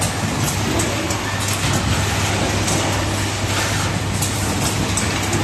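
Automatic wire harness cutting and crimping machine running: a steady low hum with short, high clicks every second or so.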